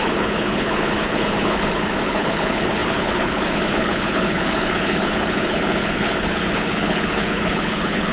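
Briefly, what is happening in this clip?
Loud, steady drone of diesel machinery running in a ferry's engine room, with a strong low hum and several steady tones.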